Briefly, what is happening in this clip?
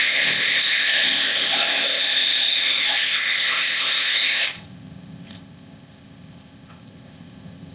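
Dremel rotary tool with a worn-down fine sanding drum running in three bursts. Its whine wavers in pitch while it polishes the copper guard to a smooth, shiny finish.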